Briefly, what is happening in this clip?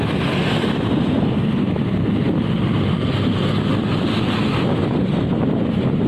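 Wind and road noise from a moving vehicle on a road.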